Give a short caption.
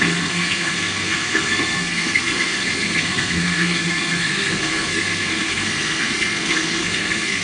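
Flour-coated pike cutlets frying in a hot frying pan: a steady sizzle.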